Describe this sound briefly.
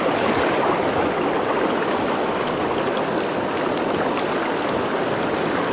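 Fast-flowing river water rushing steadily, close to the microphone.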